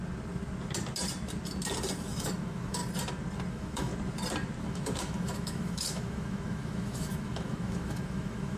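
Knives and kitchen utensils being put away: a run of scattered clicks, clinks and knocks over a steady low hum.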